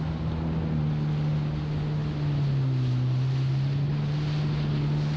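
Yamaha FX Cruiser WaveRunner's four-stroke engine running at speed through choppy water, its pitch sagging a little about two seconds in and climbing back. Water rushes past and wind buffets the microphone.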